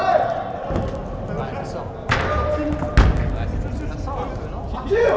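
A football being struck hard twice, about a second apart, the second thud the loudest, with players shouting.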